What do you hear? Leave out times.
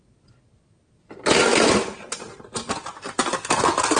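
Hands handling a hard plastic slime container lid and a glass nail-polish bottle.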